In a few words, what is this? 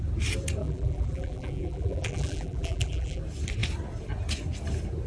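handling noise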